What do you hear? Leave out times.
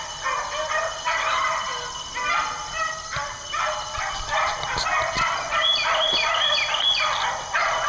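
A pack of beagles giving tongue as they run a rabbit: many short, overlapping calls from several hounds, almost without a break.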